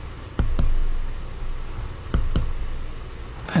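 Computer mouse clicks: two pairs of quick, sharp clicks about a second and a half apart.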